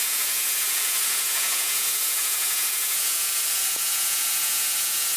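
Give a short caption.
Belt grinder running with a steel hammer head held against the abrasive belt, grinding it to its final shape: a steady hiss with a faint motor whine underneath.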